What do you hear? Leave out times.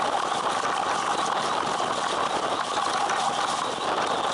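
Steady rushing of wind and water past a sailing yacht moving fast and heeled over under sail.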